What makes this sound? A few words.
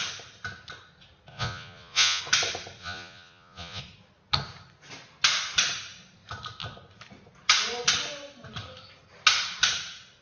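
hand tools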